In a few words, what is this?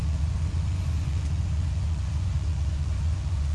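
car engine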